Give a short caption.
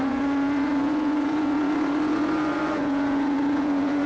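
Onboard sound of a racing motorcycle's engine at high revs on track.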